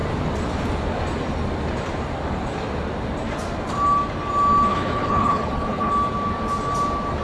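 Steady industrial workshop din, a noisy hum of machinery and activity on a factory floor. About halfway through, a steady single-pitch tone joins it and holds for around four seconds.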